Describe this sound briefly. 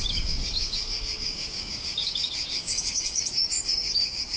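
A steady, high buzzing chorus of insects stridulating.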